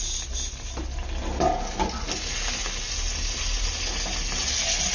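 Banana-leaf-wrapped fish parcel sizzling in a hot frying pan, the sizzle growing stronger toward the end. A single sharp knock about one and a half seconds in.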